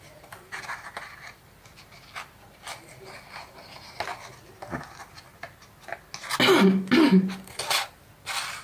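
Soft rustling of a coloring book's paper pages as one is handled and turned. About six and a half seconds in, a person coughs twice in quick succession, the loudest sound, followed by a couple of softer rustles or breaths.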